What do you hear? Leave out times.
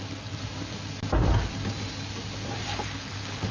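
Sliced cabbage and pork stir-frying in a nonstick pan, sizzling with the taps and scrapes of a spoon and spatula.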